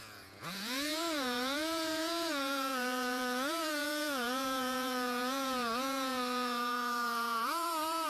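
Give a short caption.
Two-stroke gasoline chainsaw cutting through a large tree trunk at full throttle during a felling cut. Its pitch sags and recovers as the chain bites into the wood.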